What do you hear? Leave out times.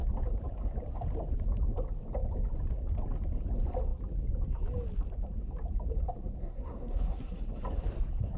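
Steady wind buffeting the camera's microphone aboard a small fishing boat on open water, a constant low rumble with faint knocks now and then.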